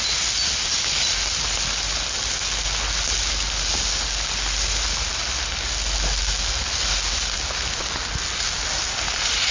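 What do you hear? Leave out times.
Tomahawk steak sizzling as it sears on a hot cast iron skillet over a wood fire.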